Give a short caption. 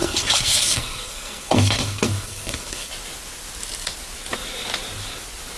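Handling noise from a paper sticker sheet.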